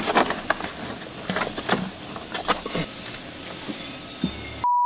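Plastic trim panels of a car's center console clicking and knocking as they are handled and pressed into place, a run of sharp clicks in the first three seconds, the loudest right at the start. Near the end the sound cuts to a single steady high censor bleep.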